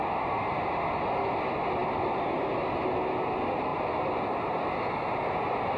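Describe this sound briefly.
Steady crowd noise of a baseball stadium crowd, an even wash of many voices with no single call standing out.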